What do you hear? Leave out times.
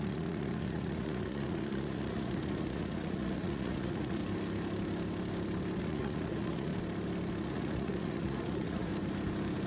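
Engines of a large radio-controlled B-17 Flying Fortress model idling steadily on the ground.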